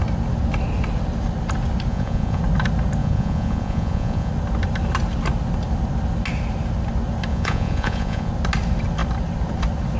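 Scattered light clicks and taps of the FrSky X10 Express radio's plastic back shell being handled and pressed onto the case, over a steady low hum. The shell is not seating fully because a stray wire is caught in the way.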